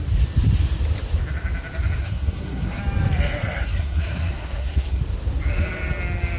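A flock of sheep bleating: about five drawn-out bleats of roughly a second each, at differing pitches, over a steady low rumble.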